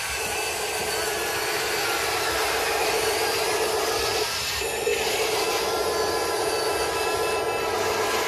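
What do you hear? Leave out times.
Electric drive motors and gearboxes of Huina radio-controlled construction models, a wheel loader and a tracked excavator, whining steadily as they drive and work the dirt.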